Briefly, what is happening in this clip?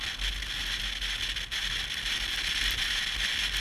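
Motorcycle on the move.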